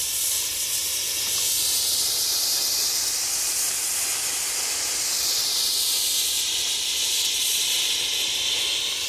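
Potassium nitrate and sugar rocket motor, packed in a cardboard tube, burning in a static ground test: a loud, steady hiss of exhaust jetting from the tube's mouth.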